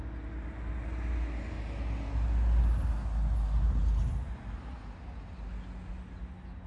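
A road vehicle passing close by: its tyre and engine noise swells to a peak around the middle and then fades away.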